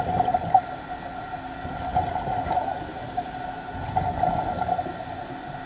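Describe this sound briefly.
Underwater water noise.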